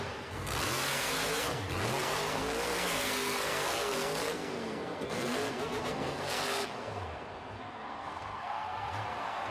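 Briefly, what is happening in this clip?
Monster truck's supercharged big-block V8 revving hard and backing off again and again during a freestyle run, its pitch rising and falling throughout. Frequent sharp bangs are mixed in.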